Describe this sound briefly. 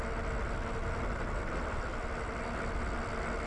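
Lyric Graffiti e-bike cruising at steady speed: wind rushing over the handlebar-mounted microphone and tyre noise on asphalt, with a steady low hum running underneath.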